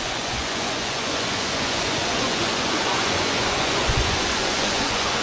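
Steady rush of a tall waterfall pouring into the pool at its foot.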